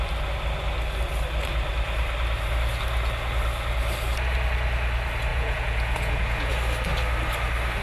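An engine running steadily at idle: a constant low hum. There is a faint sharp click about two seconds in and a louder one about seven seconds in.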